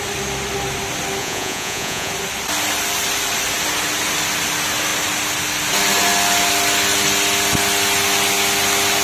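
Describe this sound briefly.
Water from an ornamental fountain falling and splashing, a steady hiss.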